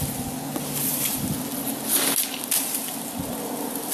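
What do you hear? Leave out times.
Irregular crunches and sharp clicks of footsteps and stones on dry river gravel.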